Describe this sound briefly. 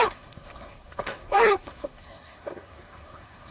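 Red broiler chickens calling.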